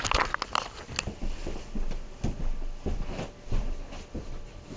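A quick run of sharp clicks and knocks, the loudest about half a second in, then faint scattered ticking and rustling, like small objects being handled.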